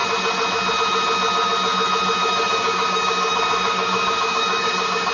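PortAir PA1500S portable high-pressure PCP air compressor running steadily under load while filling a 700cc air bottle: an even mechanical whir with several constant tones over a hiss.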